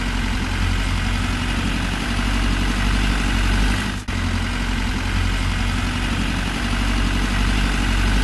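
Tractor engine running steadily, a dubbed engine sound over a toy tractor towing a trailer. It starts abruptly, with a brief dropout about four seconds in.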